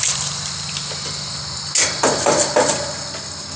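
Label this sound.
handling knocks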